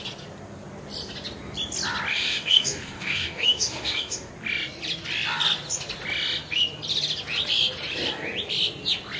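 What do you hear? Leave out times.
Birds chirping and chattering in short bursts.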